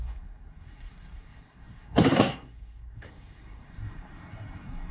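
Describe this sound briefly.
Small metal hub parts and hand tools clinking on a workbench.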